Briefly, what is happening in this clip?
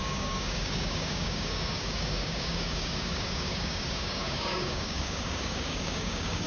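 Heavy rain and running water hissing steadily on a wet road, with the engines of cars, motorbikes and a minibus running as they climb past.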